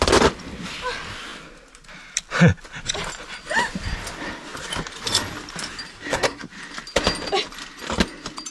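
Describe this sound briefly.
A climber breathing hard and grunting with effort while working through a difficult move, with short metallic clinks and scrapes of climbing gear on rock.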